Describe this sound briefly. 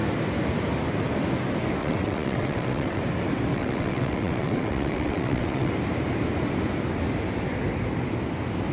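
Rushing water of a wide mountain river in spate, swollen by heavy monsoon rain: a steady, even roar with no break.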